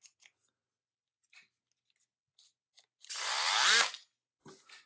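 Makita 6317D cordless drill's motor run briefly on the trigger, spinning up with a rising whine for about a second and then stopping abruptly. Its trigger switch is the part the owner says is not working correctly. A few faint clicks come before the run.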